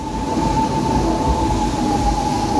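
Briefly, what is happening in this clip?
Log flume ride machinery rumbling steadily in the dark, like a train.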